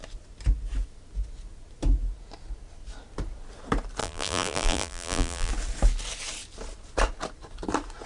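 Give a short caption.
Trading cards and their cardboard box being handled, with scattered clicks and rustles of card stock being shuffled and sorted.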